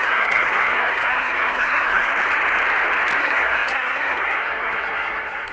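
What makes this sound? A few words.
crowd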